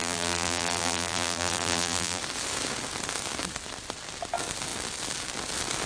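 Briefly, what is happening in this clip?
Food frying in a pan over a campfire: a steady quiet sizzle.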